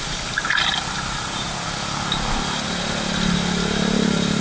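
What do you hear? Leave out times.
Water splashing and dripping as a hand net is scooped through shallow muddy pond water.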